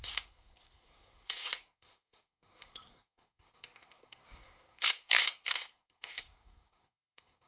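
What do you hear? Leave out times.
Makita 18V cordless impact wrench undoing nuts in a series of short bursts of rapid hammering, with pauses between them and a few dull knocks.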